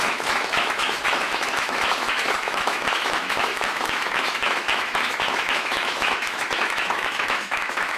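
Audience applauding: a sustained round of clapping from a roomful of people, beginning to die down near the end.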